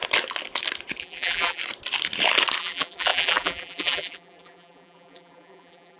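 Plastic wrapper of a trading-card pack crinkling as it is torn open and handled, for about four and a half seconds, then it stops.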